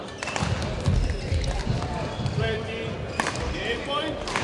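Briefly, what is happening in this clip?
Badminton rally: a shuttlecock struck back and forth by rackets in a string of short, sharp hits, with shoes squeaking and feet thudding on the court.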